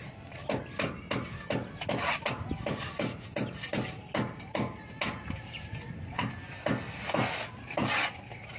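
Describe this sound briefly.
Steel plastering trowel clicking and scraping against a mortar board and the wall as cement plaster is scooped up and spread onto hollow blocks.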